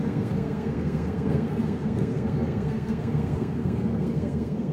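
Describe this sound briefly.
LiAZ-677M city bus's ZIL V8 petrol engine running steadily as the bus drives, heard from inside the front of the cabin.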